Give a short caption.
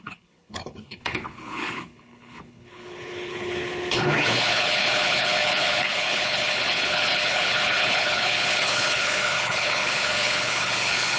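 Sharp clicks and knocks, some in quick runs, as small wooden blocks are fitted and fastened to a board.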